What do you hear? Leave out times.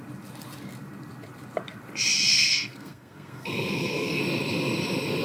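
A lump of beef tallow sizzling as it is pushed around a hot carbon-steel frying pan on a gas stove.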